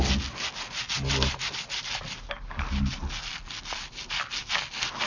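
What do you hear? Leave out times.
A paint roller loaded with emulsion rolled over a rough concrete wall, making a fast, even run of scraping, rubbing strokes.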